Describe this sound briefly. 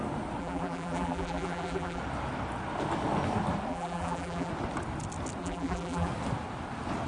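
Empty freight hopper cars rolling along the track, a steady rumble of wheels on rail.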